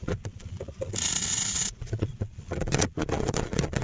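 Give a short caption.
Workshop hand-work noises: irregular knocks, clatter and scrapes over a steady low hum.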